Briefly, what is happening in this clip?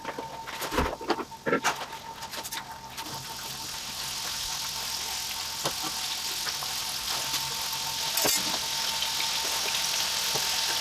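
Batter-coated chicken pieces deep-frying in hot oil in a wok.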